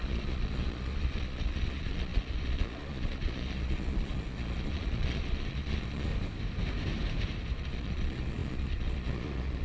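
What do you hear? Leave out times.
Steady wind buffeting over the microphone of a moving motorcycle, with the motorcycle's engine running underneath at a constant cruising speed.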